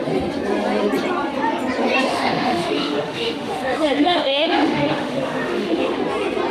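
Many children's voices chattering at once in a large hall, with one voice standing out a little louder about four seconds in.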